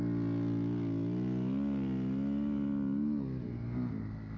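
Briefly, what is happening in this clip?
Snowbike engine (a dirt bike on a ski-and-track kit) running hard through powder, its pitch rising and falling over and over as the throttle is worked.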